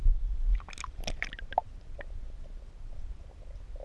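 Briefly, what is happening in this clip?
Lake water gurgling and sloshing around a camera as it goes under the surface.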